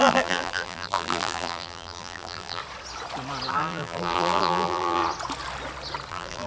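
Water splashing and sloshing as men wade through a shallow muddy pond and drag a mosquito net. A brief voice sounds right at the start, and a drawn-out pitched call, wavering and then held steady, comes in the middle.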